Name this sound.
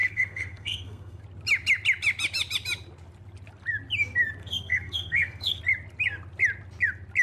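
leafbird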